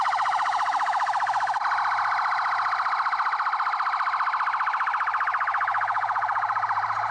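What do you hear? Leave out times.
Several police car sirens wailing together, their rising and falling tones overlapping.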